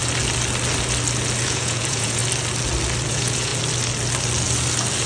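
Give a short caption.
Tortang talong (egg-battered eggplant) frying in hot oil in a pan: a steady sizzle with fine crackles, over a steady low hum.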